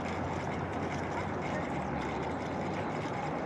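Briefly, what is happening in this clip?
A steady low mechanical hum with a constant hiss over it, unchanging in level.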